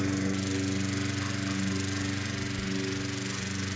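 A small engine running steadily at a constant speed, with a hum and a hiss; it cuts off suddenly at the end.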